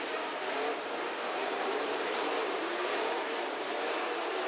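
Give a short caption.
A pack of dirt late model race cars' V8 engines running hard at racing speed, a loud steady drone without let-up.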